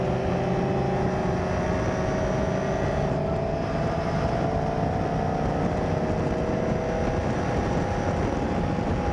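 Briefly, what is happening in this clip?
Motorcycle engine running at highway speed, heard from the rider's onboard camera with heavy wind rush.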